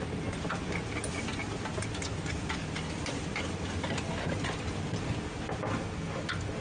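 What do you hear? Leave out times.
Wooden pestles grinding ketoprak peanut sauce on ceramic plates: irregular taps and scrapes of wood on china.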